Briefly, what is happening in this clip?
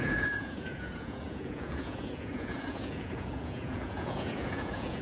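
Union Pacific freight train passing: the steady noise of rail cars rolling along the track, with faint brief high squeals of the wheels now and then.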